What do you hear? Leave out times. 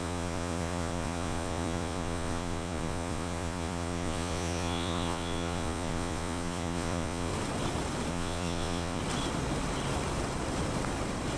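Kawasaki Ninja motorcycle cruising at road speed: a steady engine hum under loud wind rushing over the camera microphone.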